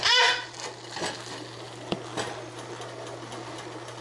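A baby's single short cry near the start, rising and falling in pitch. After it comes a steady low hum with one faint click about two seconds in.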